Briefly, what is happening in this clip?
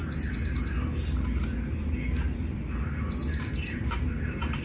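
Tumbler heat press beeping.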